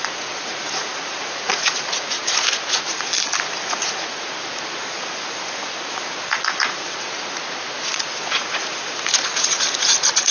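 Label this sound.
foil wrapper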